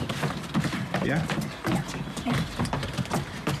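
Irregular light taps and knocks of feet and footballs on wooden decking as two boys roll and stop the balls with their soles.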